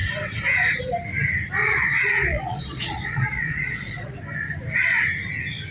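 Short harsh animal calls, three louder ones about half a second in, around one and a half seconds in and about four and a half seconds in, with fainter ones between.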